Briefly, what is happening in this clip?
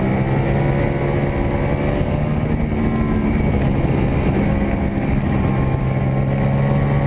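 Suzuki SV650 race bike's V-twin engine heard onboard at racing speed, with heavy wind rush.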